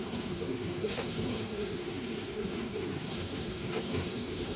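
A steady high hiss that gets a little louder about a second in and again after about three seconds, with two faint clicks.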